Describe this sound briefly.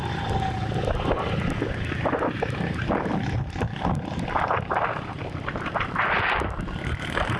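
A siren wailing in slow rising and falling sweeps, a few times over, above the steady low drone of motorcycle engines running on a group ride, with wind buffeting the microphone.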